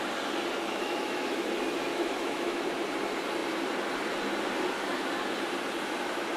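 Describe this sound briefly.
Jet engines of a Boeing 787-8 Dreamliner (GEnx-1B turbofans) running as the airliner taxis, a steady whine and rush.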